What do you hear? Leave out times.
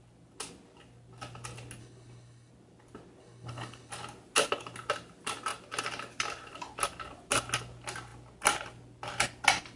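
Hard plastic parts of a Nespresso Vertuo Next coffee machine clicking, tapping and scraping as they are handled and fitted together.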